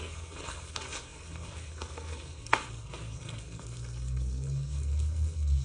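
Pork belly chunks sizzling as they cook down in liquid in a metal wok, stirred with a spatula that scrapes and clinks against the pan, with one sharper clank just under three seconds in. A low rumble swells over the last two seconds.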